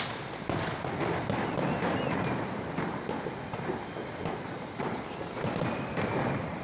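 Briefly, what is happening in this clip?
Fireworks display: many sharp bangs and pops at irregular intervals over a continuous background hiss.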